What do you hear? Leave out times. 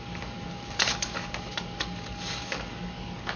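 Computer cooling fan running steadily with a hum and a constant high tone, a fan the owner calls very annoying.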